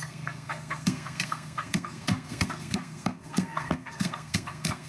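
Long wooden pestle pounding garlic in a large wooden mortar: a steady run of dull knocks, about three a second.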